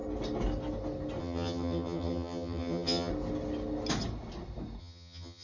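Wyss Mirella Universal 2000 front-loading washing machine tumbling a load: the drum motor hums steadily while laundry knocks and clicks in the drum, then the motor cuts out with a clunk about three and a half seconds in and the drum goes quiet.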